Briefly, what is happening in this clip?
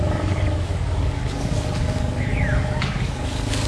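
Group of Asian elephants rumbling low and steadily.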